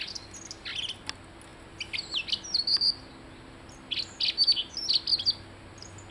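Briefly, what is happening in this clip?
Caged blue-headed robin singing.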